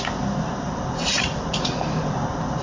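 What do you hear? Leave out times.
Cardboard Harry Potter collector cards being slid and flipped one by one in the hand.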